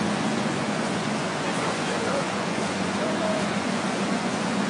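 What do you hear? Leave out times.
Steady, even rush of the Niagara River rapids in the gorge below, a constant noise with no rhythm.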